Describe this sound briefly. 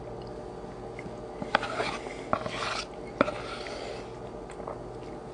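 Plastic spoon scraping and tapping inside a plastic yogurt cup.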